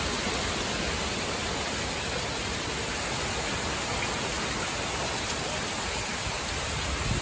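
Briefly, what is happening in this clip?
Heavy rain pouring steadily during a severe thunderstorm, a dense even hiss.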